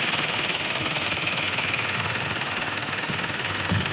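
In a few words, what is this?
tractor engine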